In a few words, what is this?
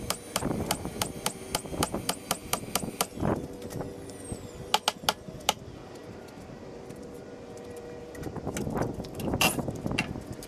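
power tools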